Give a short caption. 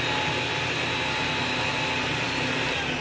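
Thermax canister vacuum switched on with its powerhead held up off the floor. The suction motor and the newly replaced beater motor spin up with a rising whine, run steadily.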